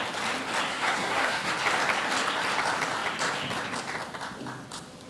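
Audience applauding. The applause is strongest about two seconds in and fades away near the end.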